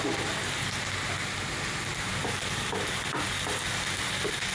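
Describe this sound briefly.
Diced onions sizzling steadily as they fry in oil in a nonstick frying pan, stirred with a wooden spatula that knocks and scrapes against the pan now and then.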